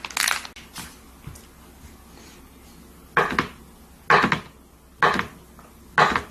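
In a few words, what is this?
kitchen knife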